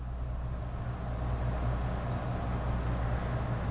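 A steady low machine hum, with a hiss that grows louder over the first second or two and then holds steady.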